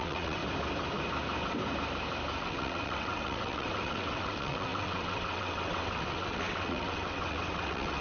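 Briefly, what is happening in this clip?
Tata 407 mini bus's diesel engine running steadily.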